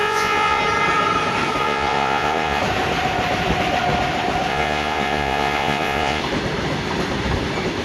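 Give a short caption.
Goods train's locomotive horn sounding a long note as it draws alongside.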